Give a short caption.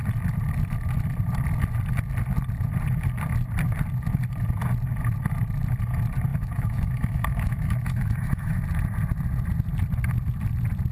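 Steady low rumble of a fast ride along a rough, leaf-covered dirt trail, with small knocks from bumps scattered through it.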